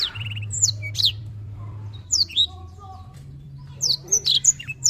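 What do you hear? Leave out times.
Black-throated canary singing.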